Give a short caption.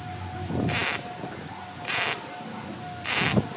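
MIG welder arc crackling in short bursts while stitch-welding a 4-inch exhaust stack pipe.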